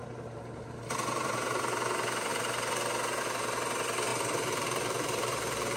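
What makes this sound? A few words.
drill press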